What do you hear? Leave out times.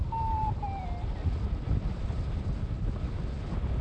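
Wind buffeting the microphone of a paraglider in flight: a loud, steady low rumble.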